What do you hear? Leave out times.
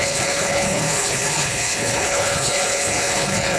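Corded electric dog clippers running with a steady hum as they are worked through a shih tzu's coat.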